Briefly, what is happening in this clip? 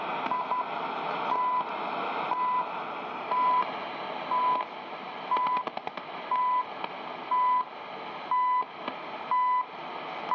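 CHU Canada's shortwave time signal on 7850 kHz, heard through a world band radio.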